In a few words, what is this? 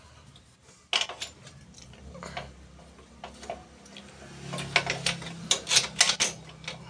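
brake hub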